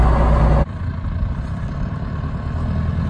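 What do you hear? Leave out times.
John Deere 6430 tractor's diesel engine running steadily under load while pulling a reversible plough, heard from on the tractor.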